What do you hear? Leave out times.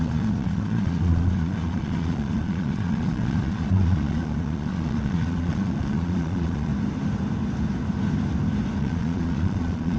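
Steady engine and road noise from a moving vehicle, heard from inside its cabin.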